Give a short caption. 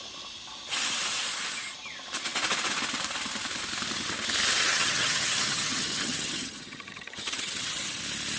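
Cotswold Heritage Perseus model steam engine running fast on live steam, with a loud steady hiss of escaping and exhaust steam over its rapid beat.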